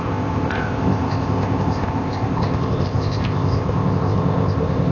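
Den Oudsten Alliance B96 city bus's diesel engine running with a steady low drone that grows louder a little past halfway, with small clicks and rattles over it.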